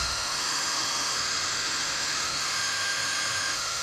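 A small electric motor running with a steady high-pitched whine, spinning up quickly at the start and then holding an even speed with slight shifts in pitch.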